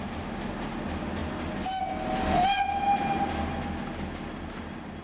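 Steam whistle of NSW C30 class tank locomotive 3112: one blast of about a second and a half, some two seconds in, over steady background noise.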